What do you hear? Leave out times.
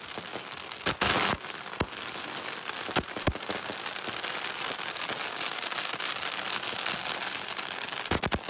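Fireworks and firecrackers going off at street level: a rapid, irregular string of sharp bangs.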